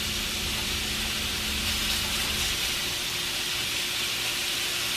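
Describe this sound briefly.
Cubes of raw steak sizzling steadily in hot oil in a frying pan, with a spatula stirring the pieces.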